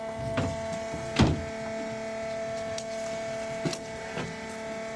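Steady mechanical hum made of several fixed tones, with a few scattered knocks over it; the loudest knock comes about one and a half seconds in.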